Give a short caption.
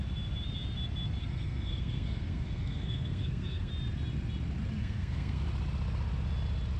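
Motorcycle and scooter engines running steadily, with a few rises and falls in engine pitch.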